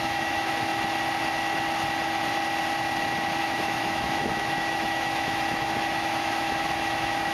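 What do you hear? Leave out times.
Krone BiG X 1100 self-propelled forage harvester running: a loud, steady machine drone with constant whining tones that do not rise or fall.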